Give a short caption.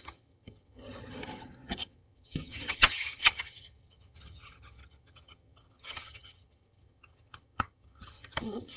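A sheet of paper being folded and creased by hand: crackling paper rustles and fingers sliding along the creases, coming in irregular strokes with short pauses between.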